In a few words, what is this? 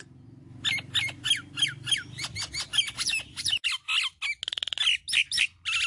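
myna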